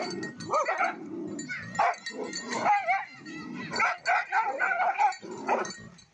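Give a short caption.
A group of dogs, Tibetan mastiffs among them, barking loudly and almost without pause as they tussle at close quarters, the barks overlapping one another.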